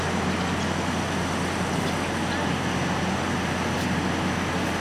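Diesel locomotive's engine running steadily with a constant low hum, the unit creeping along the track while switching.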